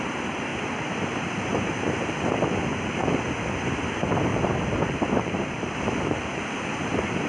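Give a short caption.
Floodwater pouring through a dam's open sluice gates and churning in the river below: a steady, loud rush of turbulent water.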